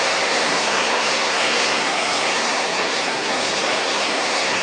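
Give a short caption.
UH-1Y Venom helicopter running on the ground: its twin turboshaft engines and four-blade main rotor turning at ground idle make a steady, even, loud noise.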